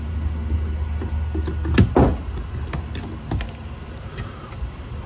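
Small clicks and taps of hand work on an RC crawler's panhard bar and screw, with one sharp knock about two seconds in that is louder than the rest. A low steady hum stops at the knock.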